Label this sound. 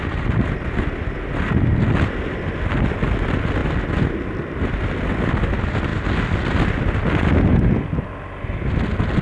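motorcycle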